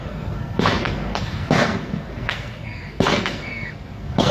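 Low-noise display fireworks bursting in the air: about eight sharp bangs at uneven intervals, with a steady low rumble between them.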